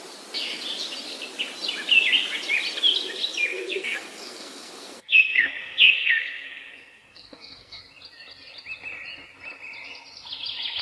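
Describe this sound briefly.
Birds chirping and singing: many short, quick, rising and falling calls over a steady hiss.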